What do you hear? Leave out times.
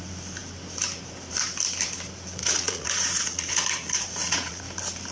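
Irregular crisp crackling and crunching with scattered sharp clicks, over a steady low hum.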